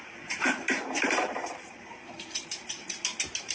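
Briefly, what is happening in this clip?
A large floor vase toppling off its pedestal and crashing down.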